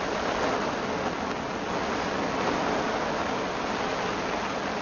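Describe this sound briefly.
Heavy rain pouring onto a lake, a steady, dense hiss of rain on the water.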